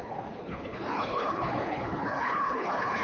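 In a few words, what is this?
children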